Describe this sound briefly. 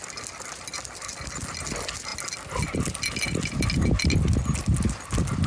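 Handling noise as the leashes are gathered in hand close to the phone: repeated muffled bumps and rubs against the microphone, with light clicks of the metal leash clips.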